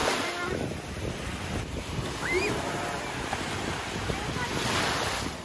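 Sea surf washing in over a sandy beach, its rush swelling as waves break near the start and again about four and a half seconds in, with wind on the microphone.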